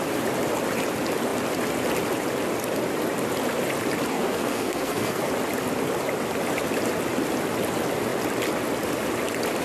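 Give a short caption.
Fast-flowing river rushing over rocks: a steady, even rush of water with small splashes in it.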